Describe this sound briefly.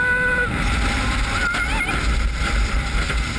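Bobsleigh runners rushing over the ice with wind buffeting the onboard microphone, a loud, continuous rushing noise.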